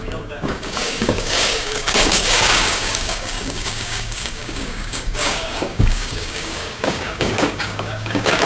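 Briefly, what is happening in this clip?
A Panini Immaculate Baseball box being opened and handled: a scattered run of knocks, taps and scrapes as the lid is lifted and the card pack slid out.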